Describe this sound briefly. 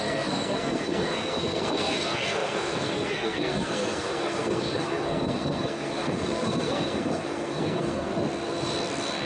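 Thunder Tiger Raptor G4 E720 electric RC helicopter spooling up.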